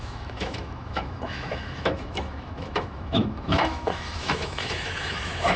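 A pickup truck's hood being released and raised: a string of sharp latch clicks and knocks, then a hiss near the end as the hood goes up.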